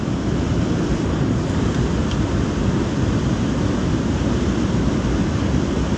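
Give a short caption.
Steady rush of a mountain river running over rocky rapids.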